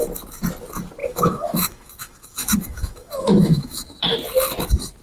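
Lint-free cloth wiping a glass window pane: faint, uneven rubbing strokes, with a soft bump near the end.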